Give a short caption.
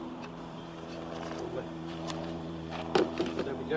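Knocks and handling of timber on a workbench.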